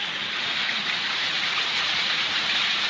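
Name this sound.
rain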